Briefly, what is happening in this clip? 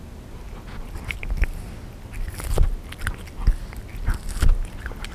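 A cat chewing and gnawing meat off a barbecued pork rib bone, with irregular sharp clicks of teeth on the bone.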